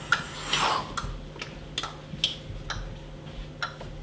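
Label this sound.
body percussion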